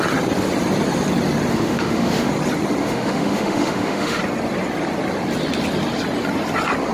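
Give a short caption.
Steady rumble of road traffic, with a few short, light clicks spread through it.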